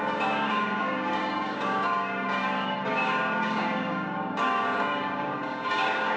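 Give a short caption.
The eight church bells of a bell gate, ranging from 220 kg to 2800 kg, ringing together in a continuous peal. Bells of many different pitches strike in quick succession and overlap, with no pause.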